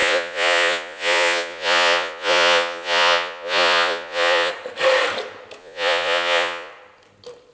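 Immersion (stick) blender puréeing wild garlic oil with pine nuts in a tall beaker. A steady motor whine runs under a churning noise that surges about twice a second, and it stops about six and a half seconds in.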